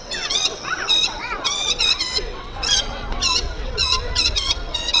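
A street clown's high, squeaky honks, sounded in quick short bursts about twice a second with uneven gaps.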